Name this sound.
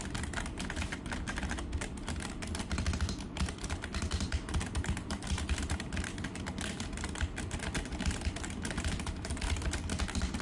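mechanical keyboard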